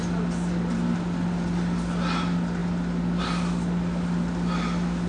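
A steady low hum over a constant background noise, with a few soft, brief rustles.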